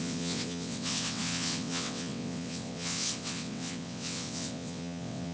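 Dry grass and dead leaves rustling and crackling in short, irregular bursts as a terrier roots through them, over a faint steady low hum.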